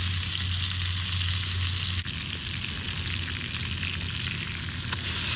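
Needlefish fillets frying in butter in a frying pan, a steady sizzle. Near the end the sizzle grows louder as a fresh fillet goes into the foaming butter.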